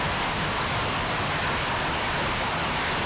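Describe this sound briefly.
Textile mill machinery running: a loud, steady, even din with no distinct beat or tone.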